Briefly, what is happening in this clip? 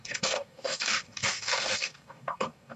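Irregular plastic rustling and crinkling as a trading card is handled and fitted into a magnetic one-touch card holder.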